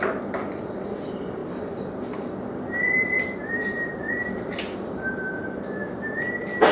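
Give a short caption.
A person whistling a slow tune, a string of short held notes stepping up and down in pitch, while working at a ceiling light fitting. A few sharp clicks and knocks come from handling the fitting.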